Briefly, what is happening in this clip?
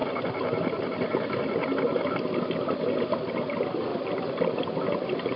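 Underwater ambient sound on a sea dive: a steady crackling, bubbling hiss.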